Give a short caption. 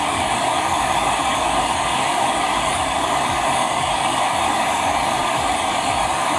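Portable MAP-gas torch burning with a loud, steady rushing flame while it heats a copper pipe on a refrigerator compressor for brazing.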